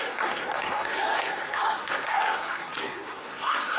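Voices shouting and calling out across an outdoor football pitch in short, rising and falling calls, too distant to make out words, with a few sharp taps among them.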